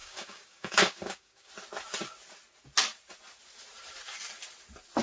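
Small scissors snipping through packaging, heard as about five short sharp clicks spread over a few seconds, with faint rustling of the wrapping between them.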